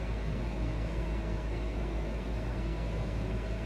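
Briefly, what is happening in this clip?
A steady low background rumble.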